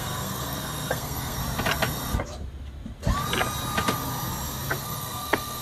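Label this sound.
hydraulic pump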